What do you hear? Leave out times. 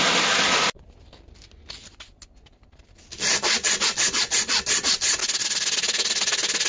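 Belt grinder running with a knife's wooden handle pressed against the moving sanding belt, a loud steady hiss.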